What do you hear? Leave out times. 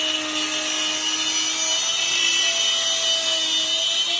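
Electric plunge router with an 8 mm straight bit cutting a rebate along a wooden snooker-cushion capping.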